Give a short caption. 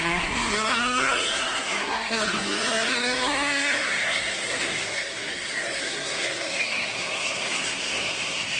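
Car engine revved hard with wheels spinning, the revs climbing, dropping and climbing again several times and held high for long stretches: a stuck car trying to pull free.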